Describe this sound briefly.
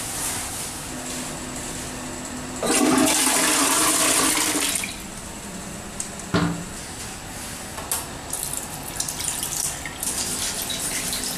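Toilet flushing.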